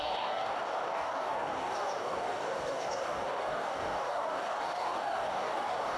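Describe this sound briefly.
Outdoor ambience of a steady rushing noise that slowly rises and falls in pitch.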